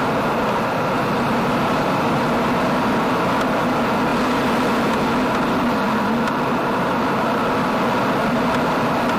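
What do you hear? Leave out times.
Yamaha Jupiter MX 135 underbone motorcycle's engine running steadily at cruising speed, heard from the rider's position with a constant rush of wind and road noise.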